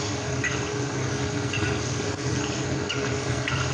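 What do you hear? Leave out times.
Chayote, tempeh and shrimp stir-frying in a wok: oil sizzling and a spatula scraping and tapping against the wok over and over, with a steady mechanical hum underneath.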